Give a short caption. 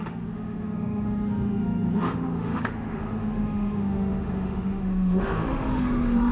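Lamborghini Huracán STO's naturally aspirated V10 engine running loud, its pitch climbing and dropping repeatedly through the revs and gears.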